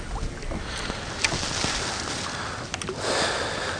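Wind buffeting the microphone and small waves lapping against a boat hull, with a few sharp clicks and a brief swell of splashing noise about three seconds in.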